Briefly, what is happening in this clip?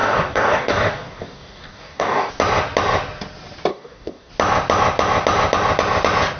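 Hand work at an open electrical breaker panel.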